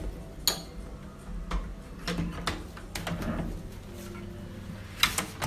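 Handling noise from a phone held at arm's length and moved about: scattered small clicks, knocks and rustles, with a cluster of knocks near the end, over a faint low hum.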